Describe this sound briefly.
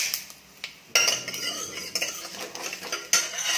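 Steel ladle stirring whole spices in hot oil in a stainless steel pressure cooker, scraping and clinking against the pot's base.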